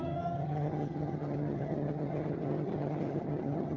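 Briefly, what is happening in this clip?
Roller coaster car running along its track, a loud steady rumble and rush of wheels and air.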